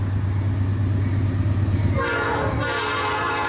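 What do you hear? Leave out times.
A light engine move of diesel-electric locomotives, GE Dash 9-40CWs with one EMD SD60, running past with no cars behind.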